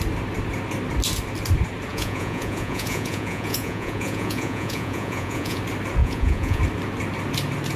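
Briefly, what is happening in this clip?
Plastic mirror cube being twisted by hand: irregular sharp clicks and soft knocks as the layers are turned, over a steady low hum.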